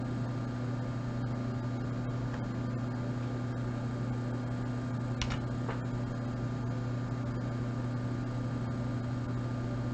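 Steady low electrical hum, a mains hum with no other sound over it except two faint ticks a little past the middle.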